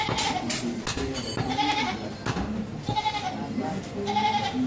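A heavy butcher's knife chopping goat meat on a wooden log chopping block, with about five sharp chops in the first half. Goats bleat repeatedly alongside, in short wavering calls.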